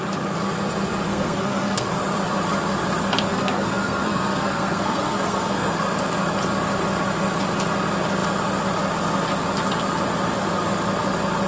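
A fishing boat's engine running steadily, a constant low hum with a few faint clicks over it.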